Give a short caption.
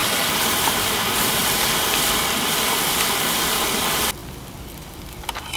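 Sliced red onions sizzling in butter in a small camping pot, a steady sizzle with light crackles.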